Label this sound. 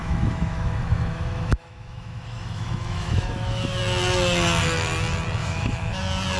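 model airplane engine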